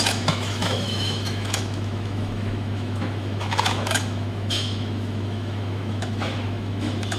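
Light metallic clicks and small knocks from a stainless steel piston funnel as its lever opens and shuts, dispensing liquid into a silicone mold, over a steady low hum.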